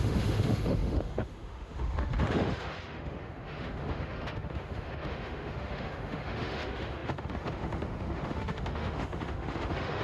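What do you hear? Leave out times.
Wind rushing over the microphone from a moving car, with road noise underneath.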